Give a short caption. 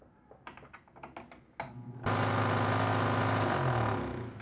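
A microwave oven fan motor, run from a bench transformer, buzzing loudly with a deep mains hum.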